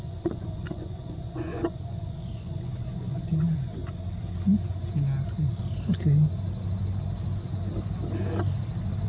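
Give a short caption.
Steady, high-pitched drone of insects in chorus, unbroken throughout, over a low background rumble.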